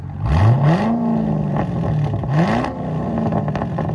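Chevy SS 6.2-litre V8 through a straight-piped exhaust, blipped twice from idle: each rev rises quickly and falls back, the second starting about two and a half seconds in, before the engine settles to a steady idle.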